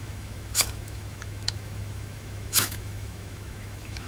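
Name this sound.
ferro rod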